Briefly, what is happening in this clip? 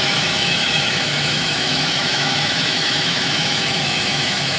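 Ridgid 16-gallon, 6.25 peak horsepower wet/dry shop vacuum running at full suction: a loud, steady whine and rush of air as its floor nozzle works over carpet.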